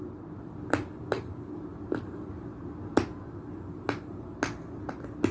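Close-up crunching of Belgorodsky edible chalk being bitten: about nine sharp, dry snaps, spaced irregularly.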